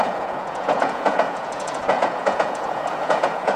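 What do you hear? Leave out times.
A passing train clattering along the rails, a fast, uneven run of clicks and knocks over a steady rumble.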